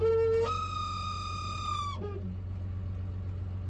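JCB Fastrac 3185 tractor's diesel engine idling as a steady low hum, heard from inside the cab. Over it comes a high, whistle-like tone that steps up in pitch, holds for about a second and a half, then drops away about two seconds in.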